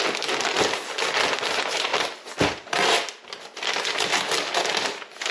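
Large plastic bag of potting mix crinkling and crackling as it is handled and pulled open, with a dull thump a little under two and a half seconds in.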